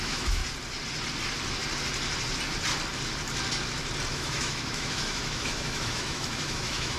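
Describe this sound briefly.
Hay bale elevator running steadily, a clattering chain conveyor over a constant low motor hum.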